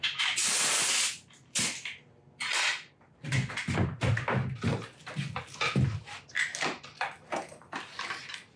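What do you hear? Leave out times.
Crinkling, rustling and knocking of mylar-covered cardboard panels being handled and folded on a workbench.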